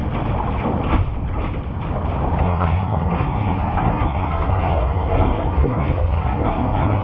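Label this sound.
kayak splashing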